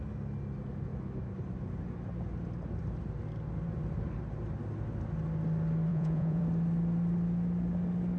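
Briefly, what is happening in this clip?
Porsche 996 911's flat-six engine heard from inside the car at track speed.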